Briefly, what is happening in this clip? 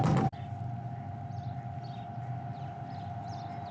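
Steady whine of a small hydroelectric station's turbine and generator, one unchanging tone.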